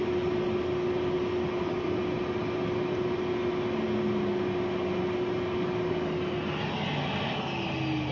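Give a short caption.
Cockpit sound of an Embraer Phenom 100's twin Pratt & Whitney PW617F turbofans after landing and while taxiing: a steady rushing noise with whining tones that glide slowly down.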